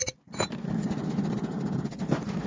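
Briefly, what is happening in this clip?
Loose sand being scraped and brushed off a freshly cast metal piece, a steady low scratching.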